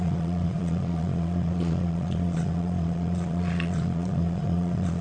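Steady low machine hum with a slight regular throb, over faint chewing and small clicks of someone eating fries.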